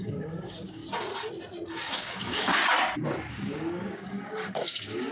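Pigeons cooing steadily, with bursts of hissing and rustling about halfway through, the loudest a sharp burst about two and a half seconds in.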